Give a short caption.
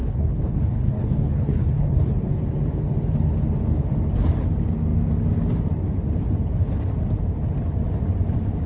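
Steady low rumble of a moving road vehicle heard from inside its cabin: engine and road noise while driving along.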